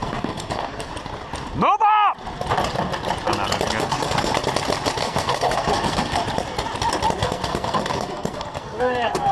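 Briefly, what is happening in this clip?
Paintball markers firing, many sharp shots in rapid strings.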